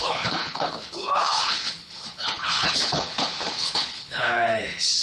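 Laughter and indistinct voices, with a couple of sharp thumps of a body going down onto foam floor mats during a knife-defence takedown.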